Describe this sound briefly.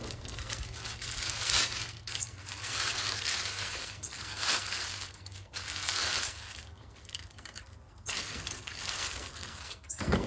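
Packaging being handled as a heavy electric winch is unboxed: plastic wrapping rustling and crinkling and cardboard scraping in many short bursts.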